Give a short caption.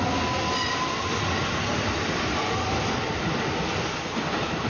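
Sanyo 6000 series train's Mitsubishi IGBT VVVF inverter and traction motors accelerating.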